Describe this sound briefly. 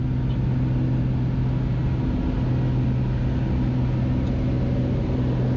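Small single-engine propeller plane's engine and propeller droning loudly and steadily, heard from inside the cabin, with a constant low hum.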